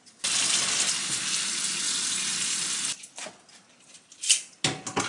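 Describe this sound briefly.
Kitchen tap running into a sink as produce is rinsed by hand, with water splashing over the fruit and vegetables and a few knocks as they are handled.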